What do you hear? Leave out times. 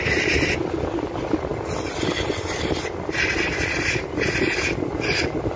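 Aerosol parts cleaner hissing out in about six short bursts through its red extension straw onto an idle air control valve, washing carbon and dirt off it. A steady low hum runs underneath.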